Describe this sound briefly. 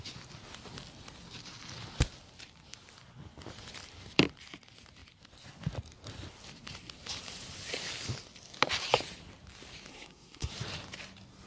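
Snow brush pushing and sweeping heavy, wet snow: irregular crunching and scraping swishes, with sharp clicks and knocks now and then as the brush head strikes.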